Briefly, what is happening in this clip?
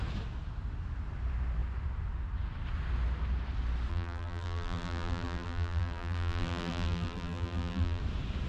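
Ocean surf breaking and washing up a sandy beach.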